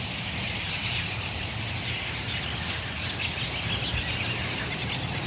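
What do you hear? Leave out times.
A large flock of birds chirping and calling together from the treetops, a dense, continuous chatter of many overlapping small calls, over a steady low background hum.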